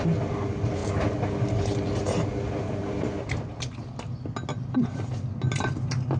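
Chopsticks clicking against a ceramic bowl as noodles are eaten, with scattered small clinks and eating noises. A steady low hum sits underneath for about the first half.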